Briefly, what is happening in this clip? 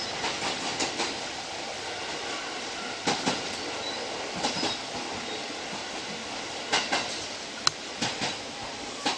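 Electric commuter train heard from its front cab, wheels rattling over the points of a junction in quick clicks.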